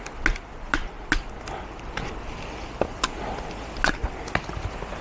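Sharp, irregular wooden knocks, about two a second at first and then sparser, as small pieces of wood are split with a Fox Aruru folding knife.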